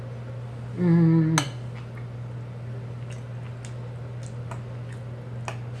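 A fork clicking and tapping against a food tray and plate while eating, a few light scattered clicks. About half a second in comes a short hummed 'mm' from the eater. A steady low hum runs underneath.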